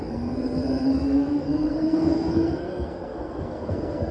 Sound effects > Vehicles
Tram arrival and departure sequences including door chimes and wheel squeal. Wet city acoustics with light rain and passing cars. Recorded at Sammonaukio (19:00-20:00) using iPhone 15 Pro onboard mics. No post-processing applied.
city, urban, Tram